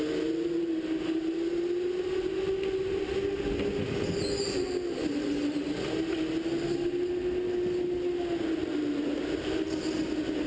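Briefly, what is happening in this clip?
Electric go-kart motor running at speed: a steady whine that dips in pitch and climbs back several times as the kart slows for turns and accelerates out, over tyre and track noise.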